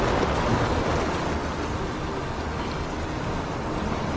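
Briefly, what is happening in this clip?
Steady wash of small sea waves along a concrete seawall, with wind rumbling on the microphone and swelling gently a couple of times.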